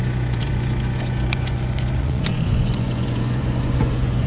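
Mk1 Volkswagen Golf's PD130 diesel engine running, heard from inside the cabin; its low note changes a little over halfway through.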